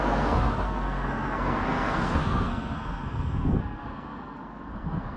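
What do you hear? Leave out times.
A road vehicle passing close by.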